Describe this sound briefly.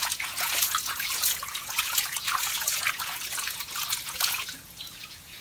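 Water splashing and dripping in a basin as hands scoop and rub water over a puppy during a bath.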